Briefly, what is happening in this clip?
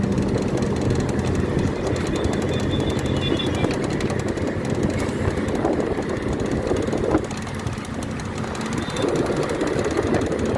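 Cabin noise of a moving bus at highway speed.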